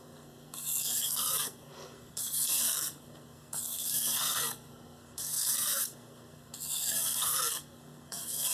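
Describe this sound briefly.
Mercer nakiri blade in X30Cr13 steel drawn edge-trailing across a wet 320-grit Shapton Pro whetstone with very light pressure. Each stroke gives a short rasping hiss, about a dozen strokes at a steady pace. These are finishing passes on a soft stone that sheds a lot of abrasive, taken to clean up the burr.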